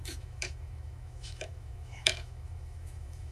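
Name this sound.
kitten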